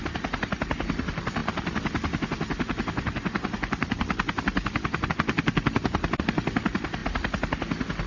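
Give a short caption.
DJI Phantom quadcopter's motors and propellers buzzing steadily in flight, a low, fast-pulsing drone heard from the camera on board.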